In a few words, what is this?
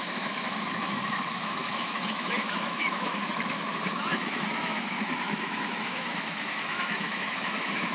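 miniature train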